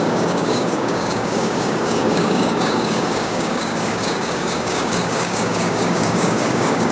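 Metal spoon scraping and pressing thick blended raw-mango pulp through a stainless steel mesh sieve, a steady rasping rub of metal on wire mesh as the pulp is pushed through.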